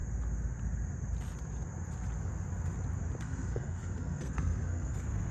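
Footsteps on a leaf-strewn dirt trail with a steady high-pitched insect drone over them, and a low rumble on the microphone. A short knock sounds right at the start.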